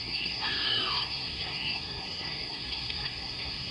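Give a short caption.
Wild birds calling over a steady, high-pitched insect drone.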